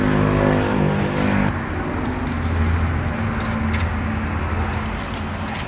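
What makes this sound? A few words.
engine hum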